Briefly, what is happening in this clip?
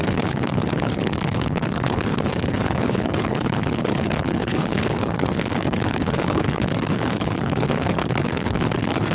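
Steady rushing wind and road noise of a moving car, picked up by a phone from inside the car.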